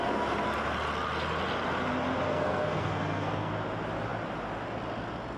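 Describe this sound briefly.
Street traffic with a tram passing close by.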